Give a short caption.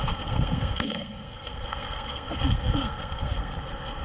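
Greater white-fronted geese (specklebellies) calling overhead.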